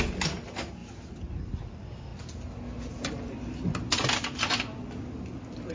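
Handling noise from a phone held against the body: two bursts of quick clicks, knocks and rubbing on the microphone, one at the start and one about three and a half seconds in, over a low steady background.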